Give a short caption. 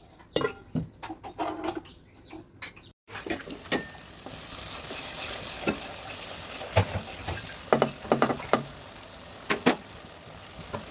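Onion-tomato masala sizzling in a granite-coated pan while a wooden spatula stirs it, scraping and knocking against the pan again and again.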